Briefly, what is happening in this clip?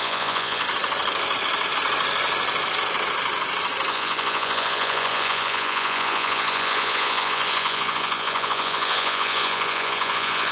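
Farm tractor's diesel engine running steadily.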